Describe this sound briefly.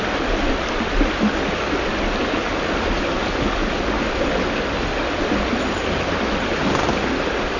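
River water flowing steadily over a shallow, rocky bed.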